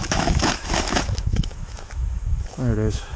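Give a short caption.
Rummaging through a soft fabric tackle bag.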